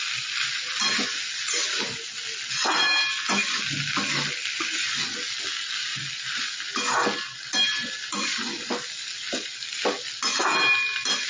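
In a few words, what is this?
frying pan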